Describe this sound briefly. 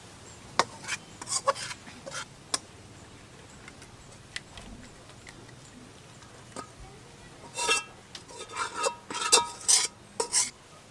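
Metal spatula stirring a thick egg and vegetable curry in a metal pot.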